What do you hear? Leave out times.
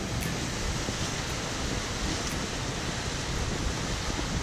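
Wind buffeting the microphone over surf washing across a reef, a steady rushing with rumbling gusts.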